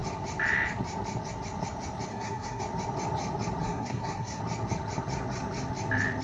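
16mm film projector running, a rapid, even ticking over a steady hum from the film's sound playback. Two short high-pitched sounds come through, about a second in and near the end.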